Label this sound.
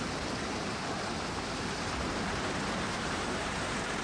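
footsteps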